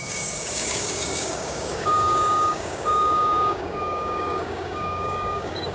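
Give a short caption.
Repeated steady beeps of a vehicle's reversing alarm, sounding in short runs, over a low engine rumble.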